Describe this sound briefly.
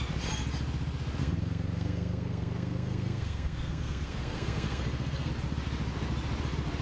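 CFMoto NK400 motorcycle's parallel-twin engine running while riding, its pitch rising and falling a few times as the throttle changes, with a few light knocks.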